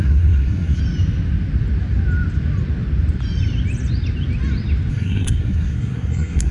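Small birds chirping in short scattered calls over a steady low rumble, with two sharp clicks near the end.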